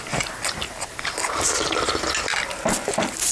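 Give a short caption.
Close-up eating sounds.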